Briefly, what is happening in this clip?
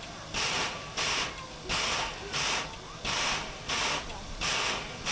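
C12 steam locomotive standing with its steam-driven air pump working.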